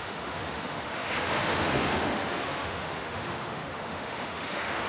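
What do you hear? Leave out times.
Small waves breaking and washing up the beach.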